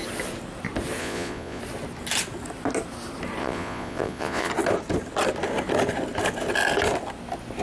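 A cardboard collectible-figure box being handled and opened by hand: irregular scraping, rubbing and sharp clicks of cardboard and plastic packaging. They begin sparsely and come thickest about halfway through.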